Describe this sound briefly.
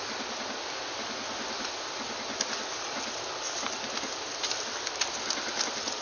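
Steady outdoor street noise.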